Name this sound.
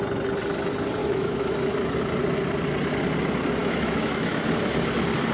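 machinery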